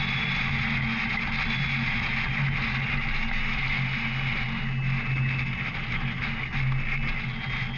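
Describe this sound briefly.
Boat motor running steadily with a constant low hum, under a wash of water and wind noise.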